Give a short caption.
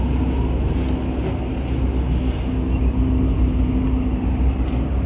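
An engine idling steadily nearby: a continuous low, even hum with no change in speed.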